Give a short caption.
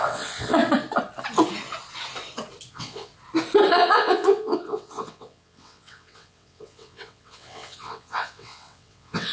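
Wordless vocal sounds from people eating very spicy green mango salad: short cries and breathy yelps.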